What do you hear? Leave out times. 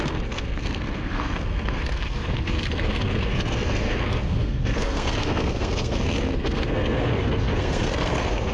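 Wind buffeting a camera microphone and mountain bike tyres rolling fast over a dirt trail, with the bike rattling. The sound is loud and steady, with a few brief dips.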